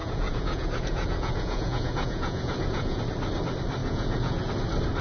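A dog panting rapidly and steadily inside a vehicle's cabin, over the low rumble of the vehicle.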